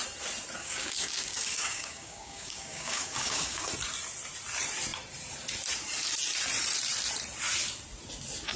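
Clear plastic packaging crinkling and rustling in irregular bursts, with a few sharp plastic clicks from handling a Tamiya Mini 4WD Speed Checker; the rustle is loudest about six and a half seconds in.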